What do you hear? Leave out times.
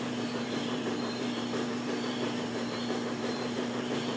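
Steady hum with one constant low tone over a soft hiss.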